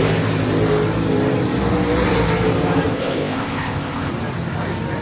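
Pack of USMTS dirt modified race cars running at speed around a dirt oval, their V8 engines overlapping with a wavering, rising and falling pitch. The sound eases off a little in the second half.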